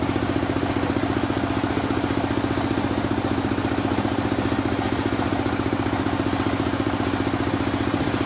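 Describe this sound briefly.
The engine driving a circular-saw sawmill runs steadily with a fast, even chugging beat while the saw spins without cutting.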